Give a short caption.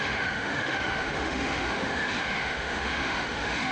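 NS VIRM double-deck electric intercity train passing through a station at speed: a loud, steady rush of wheels on rail.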